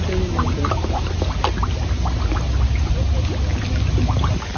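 A dense mass of carp and koi splashing and gulping at the water surface in a feeding frenzy: many small splashes and sucking pops, with a low rumble underneath.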